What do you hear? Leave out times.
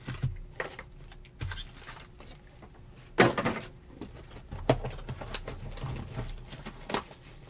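Plastic shrink wrap crinkling and cardboard being handled as a sealed trading-card hobby box is unwrapped and opened, with its foil-wrapped packs set down on a table mat. Irregular crackles and rustles with scattered sharp knocks.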